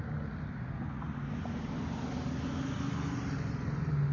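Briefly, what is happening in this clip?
Cars driving past one after another, their engines running low with the pitch rising now and then as they accelerate away.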